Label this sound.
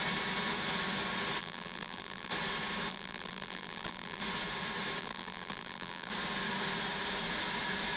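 cordless vacuum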